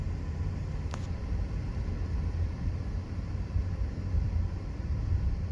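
Interior of a Mazda CX-30 pulling away gently from a stop: steady low engine and road rumble. A short sharp click sounds a little over half a second in.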